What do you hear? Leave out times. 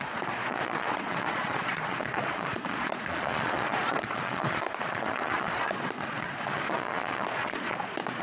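Aerial firework shells bursting in quick, irregular succession, many sharp bangs throughout.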